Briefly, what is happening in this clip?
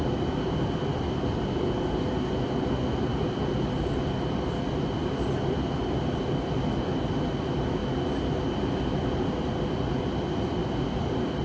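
Steady cabin noise inside an Airbus A320neo in flight: a loud, even rush of air and engine hum.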